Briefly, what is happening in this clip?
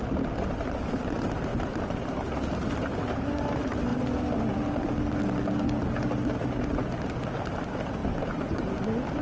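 Steady rain, with a muffled tune faintly underneath and wavering in and out.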